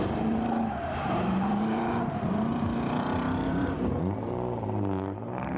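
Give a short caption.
Drift car engine, a first-generation Mazda Miata's, revving up and down over and over.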